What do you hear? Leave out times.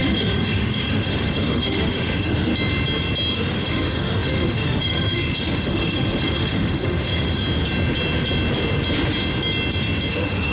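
A train rolling past with a steady, loud rumble of wheels on rail, with a few steady high tones ringing over it.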